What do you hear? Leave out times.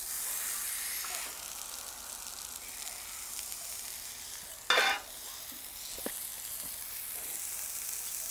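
Ground-beef smash-burger patties sizzling steadily in avocado oil on a hot Blackstone flat-top griddle.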